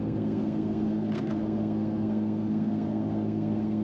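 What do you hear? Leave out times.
Boat engine running steadily at cruising speed, a constant loud drone that does not change, with a few sharp clacks of scallop shells being handled.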